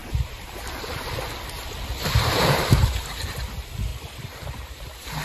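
Waves washing on the shore, with wind buffeting the microphone. A louder wash of noise comes about halfway through.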